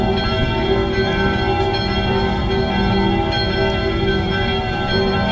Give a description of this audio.
Sunday bells at a sportsground next to the Museggmauer in Luzern